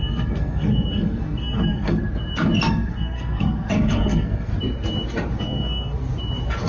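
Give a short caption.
Weber Spirit 210 grill's stainless-steel cabinet door knocking and clacking against the cabinet frame as its hinge bar is worked into the frame's holes: a series of sharp knocks.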